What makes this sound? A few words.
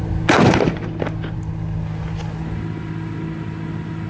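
shotgun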